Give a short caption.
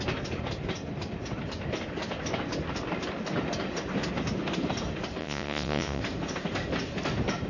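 Passenger train hauled by steam locomotive 6990 running along the line, heard from on board a carriage: a steady rumble of wheels on rails with a regular run of clickety-clack clicks.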